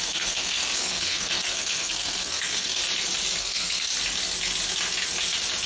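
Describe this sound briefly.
Water spattering steadily onto a wet tiled floor, a continuous crackly hiss full of tiny drip clicks, like a shower running.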